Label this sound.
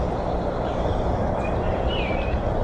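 songbird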